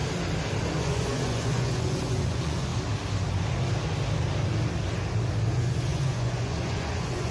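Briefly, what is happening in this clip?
A pack of semi late model dirt race cars running around the track, their V8 engines making loud, steady, overlapping engine noise.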